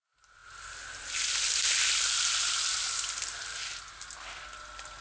water sea spray E04
A hose spray nozzle spraying while passing the mic. Can be used as sweetener for sea spray hitting the deck of a ship.
hose, nozzle, sea-spray, ship, spray, water